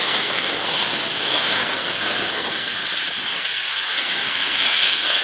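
Wind and small waves washing onto the beach, heard as a steady hiss. The low end is thinned by noise removal and a high-pass filter.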